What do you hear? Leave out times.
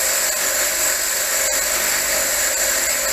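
Electric motor spinning a wooden disc while a flat steel tool held on a rest scrapes and cuts its edge true: a steady, loud running and grinding of wood being turned.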